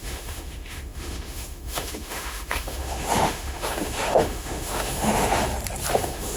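Gloved hand kneading crumbly rice-flour and carob dough in a stainless steel bowl: soft, irregular squishing and rustling, with a sharp click about four seconds in.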